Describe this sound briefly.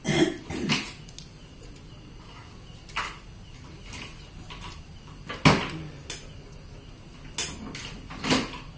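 Scattered clicks, taps and light knocks of hands fitting a cord and its small plastic clips onto a wooden-framed, wire-barred racing-pigeon cage.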